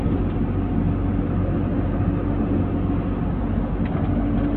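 Steady engine hum and road noise inside the cab of a moving truck, heard through the windscreen-side microphone as an even drone with no change in speed.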